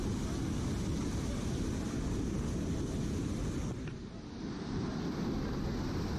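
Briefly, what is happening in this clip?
Steady rushing of churning white water in the channel of a river rapids raft ride, with wind buffeting the microphone.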